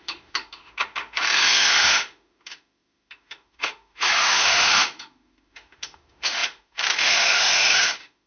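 Red Milwaukee cordless impact wrench hammering the exhaust flange nuts tight, in three bursts of about a second each. Short clicks and taps come between the bursts.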